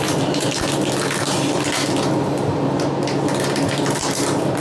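Foil wrapper of a Pokémon trading card booster pack crinkling and tearing as it is handled and opened, with a few sharp clicks of the plastic.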